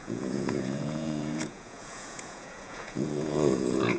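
Small dog lying on its back making two drawn-out, low, snore-like grumbles: a longer one just after the start and a shorter one near the end.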